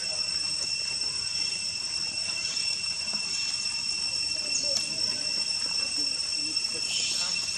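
Steady high-pitched insect drone, holding two even tones, with faint distant voices underneath.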